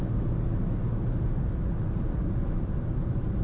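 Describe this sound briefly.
Steady low rumble of a 2020 Fiat Egea (Tipo) hatchback with a 1.6 diesel engine cruising at motorway speed, its engine and tyre noise blending together.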